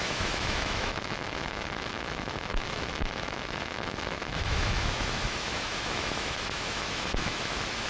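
Steady hiss of a 1930s optical film soundtrack, broken by a few sharp clicks and pops: two close together about two and a half seconds in, a smaller one soon after, and another near the end.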